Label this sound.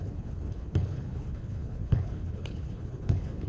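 ball bouncing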